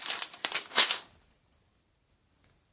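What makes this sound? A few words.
paper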